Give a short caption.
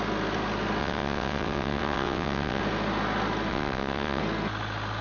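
Compact Kubota tractor's diesel engine running steadily as it drives, its pitch shifting a few times, with occasional sharp knocks and rattles.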